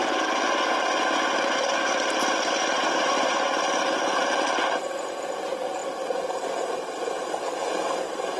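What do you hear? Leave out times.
V-22 Osprey tiltrotor flying, its rotor and engine noise coming thin and bassless through a computer's speakers.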